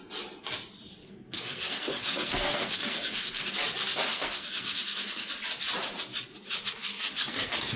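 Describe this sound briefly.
Dry mealworm bedding being shaken and rubbed across the mesh screen of a 3D-printed frass sifter, sifting the fine frass through.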